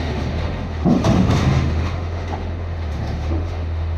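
SANY SY75 mini excavator's diesel engine running steadily, with a few sharp knocks about a second in.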